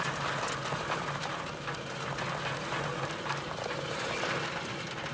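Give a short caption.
Tractor engine running steadily, driving a groundnut separator.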